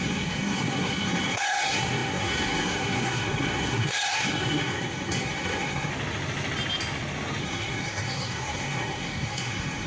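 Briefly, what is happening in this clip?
Street traffic with vehicle horns honking.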